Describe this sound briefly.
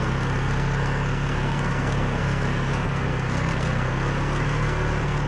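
ATV engine running while being ridden on a dirt trail.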